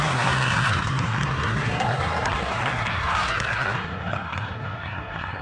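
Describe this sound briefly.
USAF fighter jet taking off in afterburner, a loud, dense roar that fades steadily as it moves away.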